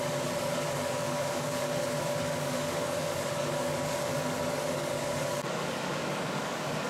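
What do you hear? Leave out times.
A steady mechanical hum from a running machine.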